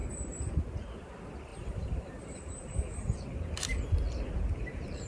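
Sony A6700 shutter clicking once, a little over three and a half seconds in, firing the wirelessly triggered off-camera flash. Small birds chirp high and thin around it, with a short trill, over a low rumble of wind noise.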